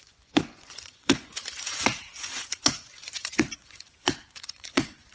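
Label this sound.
knife chopping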